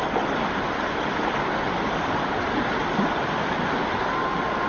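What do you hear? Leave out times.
Shallow river rushing steadily over rocks and boulders in a riffle.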